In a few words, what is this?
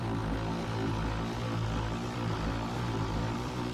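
power tool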